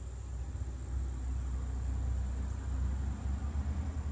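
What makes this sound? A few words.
insects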